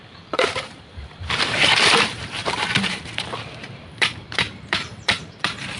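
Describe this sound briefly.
A machete blade chopping into wooden sticks.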